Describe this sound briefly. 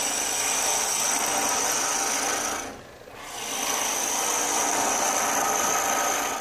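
Turning tool cutting the spinning mesquite goblet stem on a wood lathe.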